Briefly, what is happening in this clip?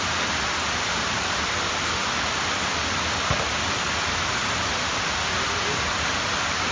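Waterfall running: a steady, even hiss of falling water that does not change in level.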